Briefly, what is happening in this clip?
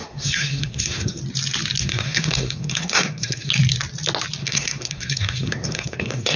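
Hands squeezing and rubbing a sticky white squishy filling between the palms and fingers, giving irregular wet crackles and sticky pops, over a low steady hum.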